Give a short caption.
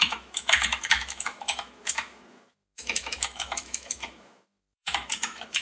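Computer keyboard typing: quick runs of keystrokes in three bursts, broken by two brief pauses.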